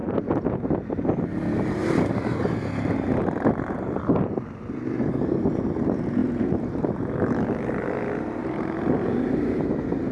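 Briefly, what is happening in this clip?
Motorcycle engine running under way, its note rising and falling with the throttle.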